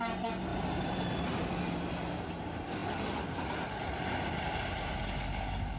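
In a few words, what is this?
train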